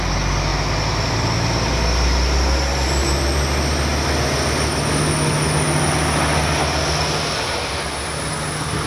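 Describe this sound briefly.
Alstom Coradia LINT 54 diesel multiple unit.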